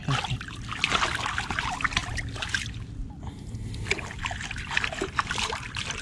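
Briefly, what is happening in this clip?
Shallow water splashing and trickling in irregular bursts around hands holding a chain pickerel under the surface as it is revived for release.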